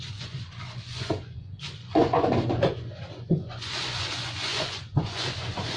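Clear plastic bag around a new printer rustling and crinkling as hands pull it open inside the cardboard box, with a brief louder sound about two seconds in.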